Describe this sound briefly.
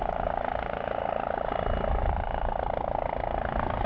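Airbus H135 helicopter, with twin Pratt & Whitney PW206B3 turboshaft engines, flying an approach to land: a continuous loud rotor and turbine drone that shifts and swells as it comes closer.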